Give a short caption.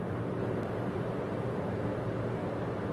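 500 series Shinkansen train standing at the platform, its onboard equipment giving a steady hum made of several held low tones over an even rushing noise.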